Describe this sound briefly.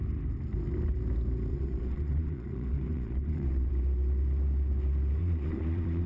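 Motorcycle engine running at road speed. Its revs climb and drop back several times as the gears change.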